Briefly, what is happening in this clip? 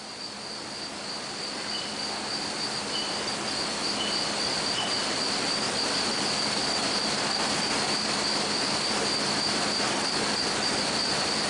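Night chorus of crickets.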